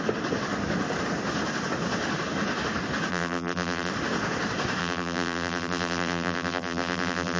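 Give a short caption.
A train running along the track, with a steady noise of wheels on rails.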